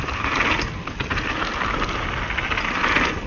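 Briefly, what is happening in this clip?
Mountain bike riding down a dirt trail: wind rushing over the camera microphone with a heavy low rumble, mixed with tyre and frame noise over rough ground, rising and falling as the bike speeds up and slows.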